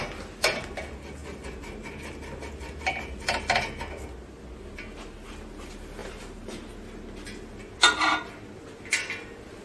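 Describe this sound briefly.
Hands working on the parts of an opened Xerox wide-format printer: scattered clicks and small knocks from the wiring connectors and panels.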